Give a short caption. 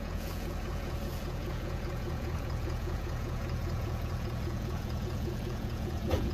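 Ford F-350 pickup's engine running at a slow crawl as the truck rolls over a shallow pipe trench.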